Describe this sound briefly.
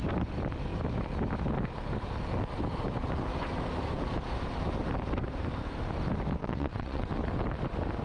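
Motorcycle riding at steady speed: heavy wind rushing over the microphone, with the bike's engine and road noise running underneath.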